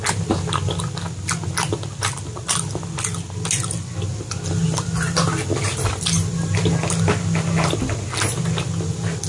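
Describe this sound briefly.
Close-miked chewing of dry mutton curry and rice eaten by hand: wet mouth clicks, smacks and crunches at irregular intervals over a steady low hum.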